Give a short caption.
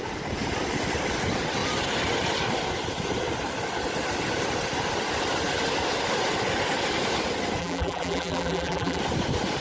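Small waves on Lake Michigan breaking and washing up a sandy beach.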